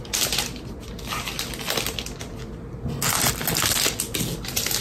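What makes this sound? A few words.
card packs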